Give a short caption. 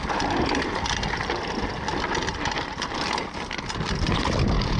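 Mountain bike riding fast down a dry dirt trail: knobby tyres crunching over loose dirt and stones, with a constant run of rattling clicks from the bike.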